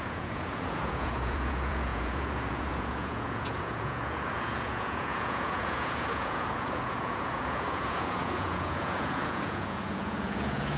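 Street traffic: a steady hum of road noise, with a car passing about one and a half seconds in and another, louder one with an audible engine near the end.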